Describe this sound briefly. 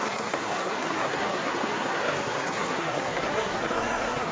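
Steady rushing of running water, like a stream.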